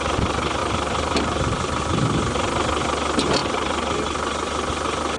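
A motor vehicle engine running steadily, with a few light clicks over it. It cuts off abruptly near the end.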